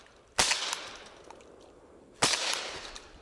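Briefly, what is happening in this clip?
Three shots from an Impala Plus semi-automatic shotgun fired at a flying duck.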